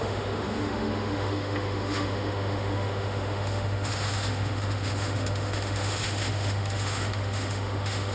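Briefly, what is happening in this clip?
Metal tongs and a spatula clicking and scraping on aluminium foil and an oven rack in two short spells, as barbecued ribs are lifted out of the foil. A steady low hum runs underneath.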